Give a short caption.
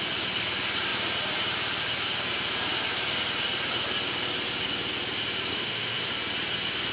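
1000 mm bubble film making machine running steadily: an even mechanical hum and hiss with several steady high-pitched whines over it.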